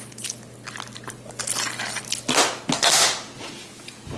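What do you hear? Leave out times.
Seasoned napa cabbage kimchi being dropped and pressed by hand into a plastic container: wet squishing and rustling with a few sharp taps, over a steady low hum.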